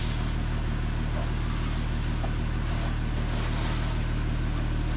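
Fire truck's engine running steadily to drive its water pump, with the hiss of a high-pressure jet from a fire hose nozzle spraying onto a pickup truck.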